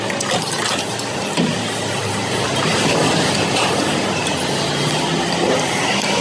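Street traffic with a vehicle engine running steadily, and a few sharp clicks.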